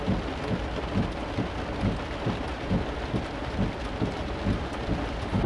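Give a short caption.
Steady low rumble inside a stopped vehicle's cabin with its engine left running.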